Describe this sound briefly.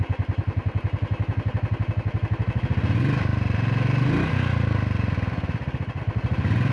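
Royal Enfield Thunderbird 350's single-cylinder engine starting up and idling through its stock silencer, with a few short throttle blips that raise the pitch briefly.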